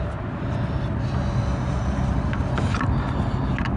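A steady low background rumble with a few light clicks and taps, as a hand handles rubber hoses and fittings under a scooter's bodywork.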